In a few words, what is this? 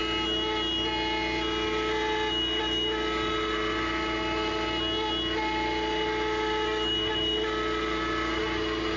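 CNC router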